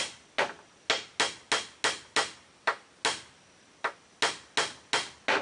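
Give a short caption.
Hammer blows on split-bamboo roofing laid over a pole frame.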